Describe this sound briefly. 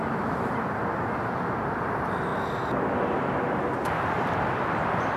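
Steady outdoor background rumble of distant vehicles, even and unbroken.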